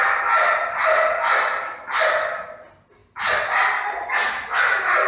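A dog barking repeatedly, about two barks a second, in two runs with a short pause near the middle.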